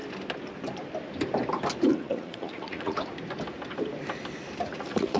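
Scattered light clicks and taps of fishing tackle and line being handled in a small aluminium boat, over a low, even background.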